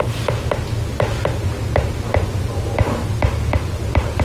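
Stylus tip tapping on an iPad's glass screen during handwriting: a string of sharp, irregular ticks, about three a second.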